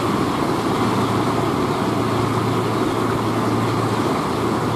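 Steady rushing of a fast-flowing river, an even wash of water noise with no breaks.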